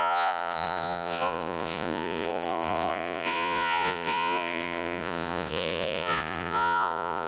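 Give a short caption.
Live sound of an indoor basketball game: a basketball bouncing on the gym floor among players' voices, echoing in a large hall.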